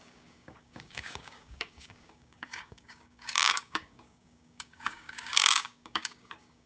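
Hands working on the plastic top cover of a Holzfforma G388 chainsaw: scattered light clicks and taps, with two short scraping rubs about two seconds apart in the middle and a quick run of clicks near the end.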